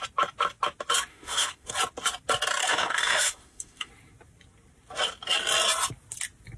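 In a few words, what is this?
spoon scraping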